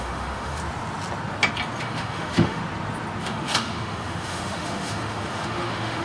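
Hand tools working on a Jeep Wrangler shock mount: a few sharp metallic clicks and knocks about a second apart, the loudest three roughly one and a half to four seconds in, with fainter ticks around them over a steady background hiss.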